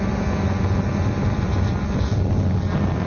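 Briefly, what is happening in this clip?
XK Detect X380 quadcopter's motors and propellers whirring, picked up by the camera on the drone, over a steady rushing noise. The pitch holds steady for most of the time.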